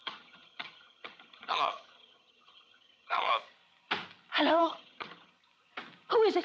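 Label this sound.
knocks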